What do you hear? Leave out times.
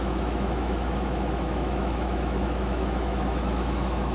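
Steady low hum with an even hiss over it, unchanging throughout: background noise with no distinct event.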